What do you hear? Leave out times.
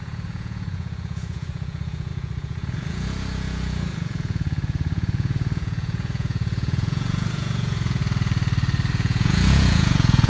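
Motorcycle engine running out of sight, growing slowly louder as it approaches.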